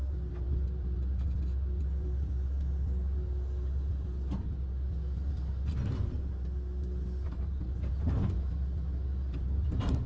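Kobelco amphibious excavator's diesel engine running under load with a steady low drone, as the boom swings and the bucket digs into brush on the canal bank. Three louder, noisy crashing bursts come about five and a half, eight and nine and a half seconds in.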